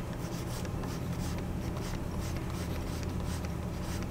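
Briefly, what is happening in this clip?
Pen stylus scratching across a graphics tablet in faint drawing strokes.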